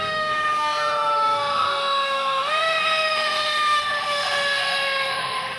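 FDNY fire truck's siren sounding, its wailing tone slowly falling in pitch. About two and a half seconds in it is pushed quickly back up, then falls again.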